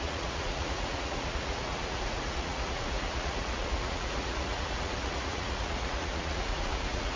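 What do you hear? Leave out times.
Steady rush of water pouring through a badly leaking canal lock.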